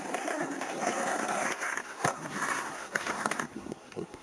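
Skateboard wheels rolling on concrete, then sharp clatters about two seconds in and a quick run of knocks a second later as the board and the skater hit the ground in a fall.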